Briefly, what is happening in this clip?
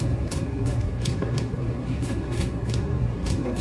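Kitchen scissors snipping leafy greens into a pot.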